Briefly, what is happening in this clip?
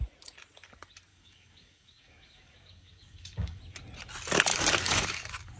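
Handling noise while moving among potted bromeliads.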